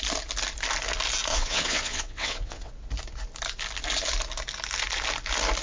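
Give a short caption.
The crinkly plastic wrapper of a 2016 Bowman Chrome baseball card pack is crinkled and torn open.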